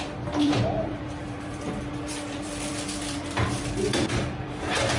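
Metal baking tray lined with foil being slid onto an oven rack: a few knocks and scraping clatters, the loudest about four seconds in, over a steady hum.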